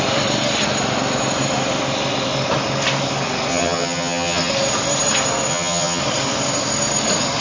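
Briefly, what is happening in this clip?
Truck-mounted concrete pump and mixer truck engines running steadily.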